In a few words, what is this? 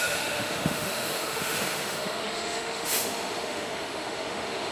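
train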